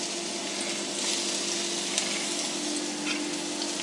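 Pointed gourd (parwal) pulp and seeds sizzling in hot oil in a kadhai, a steady hiss that gets louder about three and a half seconds in.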